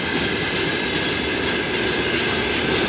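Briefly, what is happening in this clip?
Freight wagons (tank cars and open gondola cars) rolling past close by.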